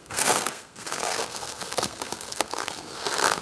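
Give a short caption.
Clear plastic stretch wrap crinkling and crackling as it is pulled and crumpled by hand, in irregular rustling handfuls.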